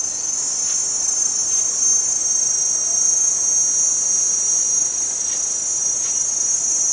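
Chorus of forest insects keeping up a steady, high-pitched drone.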